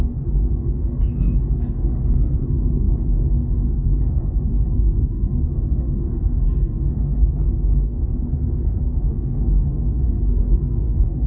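Steady low rumble of a car driving, heard from inside its cabin: engine and road noise.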